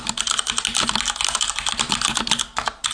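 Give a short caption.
Fast typing on a Durgod Venus 60% mechanical keyboard with Cherry MX Brown switches, thick PBT double-shot keycaps and an aluminum plate.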